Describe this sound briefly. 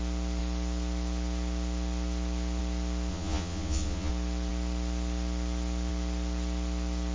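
Steady electrical mains hum, a low buzz with a stack of higher overtones, holding at one level throughout.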